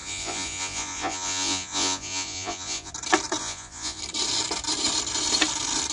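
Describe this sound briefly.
A ball rolls over the tilting fibreboard of a BRIO wooden labyrinth game.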